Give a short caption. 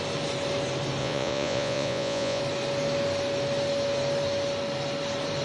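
Portable CNC gantry cutting machine's torch cutting through thick steel plate: a steady loud hiss with a constant whine.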